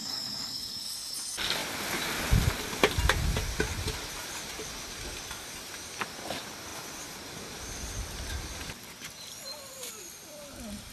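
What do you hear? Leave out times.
A portable gas-canister burner hissing steadily under a pot.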